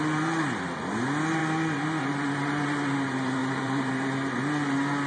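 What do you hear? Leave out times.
Small gasoline engine of the tree-felling equipment running hard, its pitch dipping and recovering again and again as it takes load.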